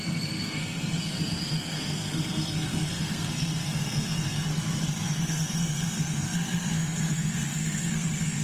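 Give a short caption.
Small jet engine running on the ground in a stationary Boeing Loyal Wingman uncrewed aircraft. A deep steady hum sits under a high turbine whine that slowly rises in pitch.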